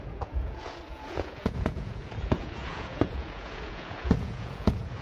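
Aerial fireworks shells bursting: a string of sharp bangs, about six in all, with the loudest about four seconds in.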